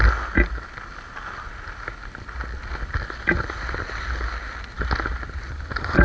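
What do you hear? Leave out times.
Edges sliding and carving on packed snow down a ski run: a steady scraping hiss with a low wind rumble on the microphone, broken by a few sharp knocks.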